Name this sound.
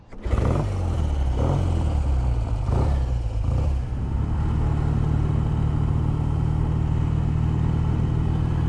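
motorcycle engine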